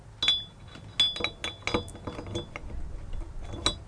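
Camshaft being slid by hand into a motorcycle cylinder head, giving a series of light metallic clinks and ticks, several with a short bright ring. A louder dull rumble of the head being handled comes about three seconds in.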